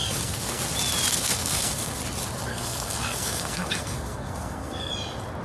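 A bird calling in short, high, falling chirps, a few times and some seconds apart, over a steady outdoor hiss. A brief knock comes about one and a half seconds in.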